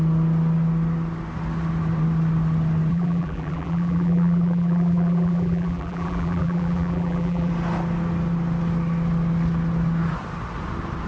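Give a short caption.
Lexus IS350 V6 with a Tsudo mid pipe and muffler delete, heard from inside the cabin while cruising: a loud, steady exhaust drone.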